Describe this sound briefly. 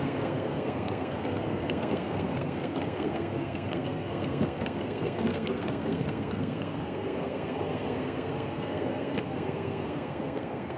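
A car driving slowly on a gravel road, heard from inside the cabin: a steady rumble of tyres on loose gravel and the engine, with scattered small clicks of stones.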